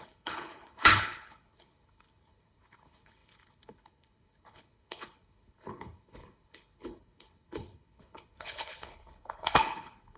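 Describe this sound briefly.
Hands squishing, pressing and pulling glossy slime.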